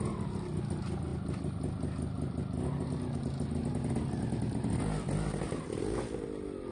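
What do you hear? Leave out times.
Trials motorcycle engine running at low revs with repeated short throttle blips that rise and fall.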